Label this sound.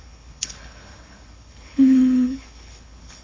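humming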